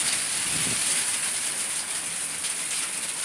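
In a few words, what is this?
rain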